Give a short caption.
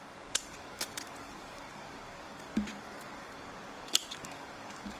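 Steel bonsai scissors snipping small cedar twigs.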